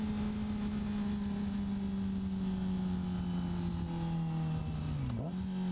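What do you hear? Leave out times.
A 2007 Yamaha R6's inline-four engine runs at a steady speed while riding.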